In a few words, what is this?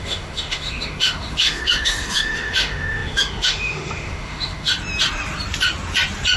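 animal calls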